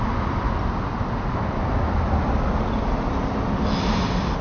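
Steady hum of road traffic, with a brief hiss near the end.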